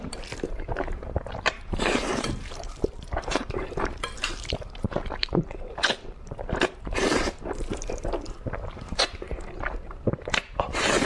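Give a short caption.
Close-miked slurping and wet chewing of spicy instant fire noodles: a dense, irregular run of wet smacks and sucking noises.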